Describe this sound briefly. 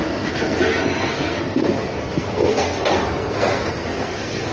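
Train rolling along the track.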